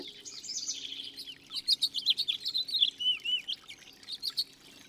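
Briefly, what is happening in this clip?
Small songbirds chirping and singing in quick repeated phrases over the steady trickle and splash of water falling from a tiered fountain.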